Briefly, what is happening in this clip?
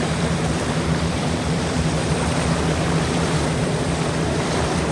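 Small wind-driven waves lapping and washing against a sandy river shore, a steady watery wash, with a faint low hum of a distant motorboat engine underneath.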